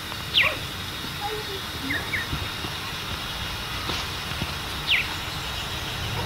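A small bird calling in the background: a few short, high chirps, each sliding down in pitch, spaced a second or more apart, over a low steady outdoor rumble.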